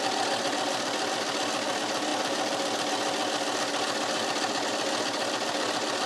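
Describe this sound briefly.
Brother electric sewing machine running steadily while stitching fabric.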